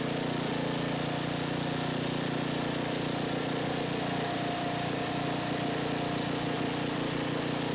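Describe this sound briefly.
Riding lawn mower's engine running steadily, loud and close.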